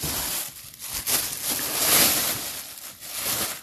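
Thin plastic bags crinkling and rustling as hands rummage through a cardboard box, loudest about one and a half seconds in.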